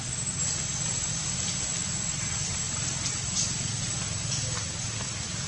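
Steady forest background: a thin, high-pitched insect drone over a constant low rumble, with a few faint ticks.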